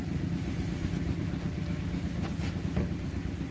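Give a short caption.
A small engine running steadily with a low, even throb.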